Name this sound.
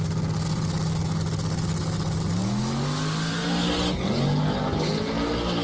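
race car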